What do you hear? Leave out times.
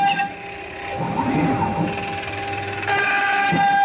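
CNC router spindle running with a steady high whine while its bit cuts into a wooden panel, the cutting noise wavering above the whine.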